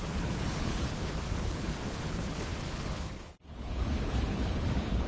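Waterfall pouring a few metres away: a steady, loud rush of water noise that breaks off for an instant about three seconds in.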